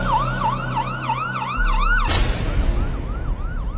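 A siren yelping in a fast rise-and-fall about three times a second. Just past two seconds in, a sudden burst of noise cuts across it, after which the siren carries on more faintly.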